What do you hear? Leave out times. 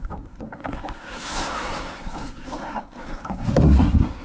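Handling noise in a small rowboat while a hooked fish is brought in.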